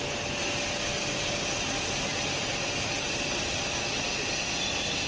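Large pedestal fan running: a steady whirring rush of air with a constant hum.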